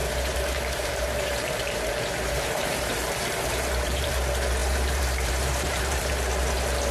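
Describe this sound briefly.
Hot oil sizzling steadily in a frying pan as peeled potato pieces fry, getting slightly louder as more are added, with a steady hum underneath.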